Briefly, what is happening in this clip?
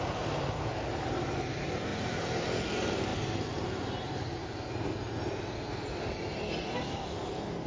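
Motorcycle engine of a Philippine tricycle running steadily while under way, with the steady low hum of the ride and passing street traffic around it.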